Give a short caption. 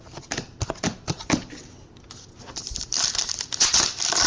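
Foil trading-card pack wrappers being torn open and crinkled by hand, in three bursts, with small clicks of cards being handled between them.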